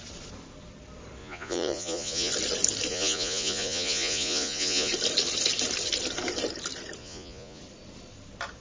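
Water running and splashing, starting suddenly about two seconds in, holding steady, then fading away a few seconds later.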